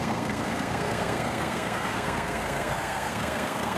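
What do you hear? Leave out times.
Engines of several vintage tractors, grey Ferguson TE20-type tractors among them, running as they drive past one after another, their engine notes rising and falling as each goes by.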